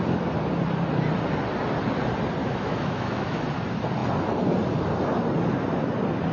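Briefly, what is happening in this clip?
Steady rushing wind on the microphone mixed with surf on a beach, with a low steady hum underneath.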